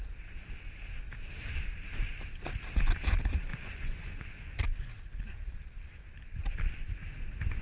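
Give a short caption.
Snowboard sliding and carving over snow: a steady hiss with low wind rumble on the microphone.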